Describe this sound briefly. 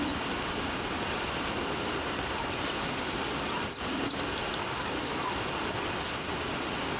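A steady high insect drone with a few brief, high bird chirps scattered through it.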